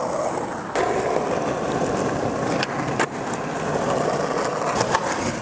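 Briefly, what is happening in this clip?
Skateboard wheels rolling on concrete and asphalt, broken by many sharp clacks as the board's tail is popped and the board lands.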